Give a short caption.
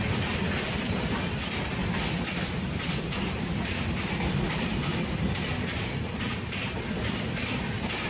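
Container freight wagons rolling past close by at speed, their wheels clattering steadily over the rail joints in a rapid run of clicks.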